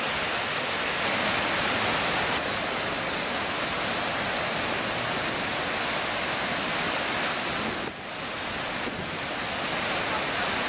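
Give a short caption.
Waterfalls of Iguaçu Falls thundering: a dense, steady rush of falling water.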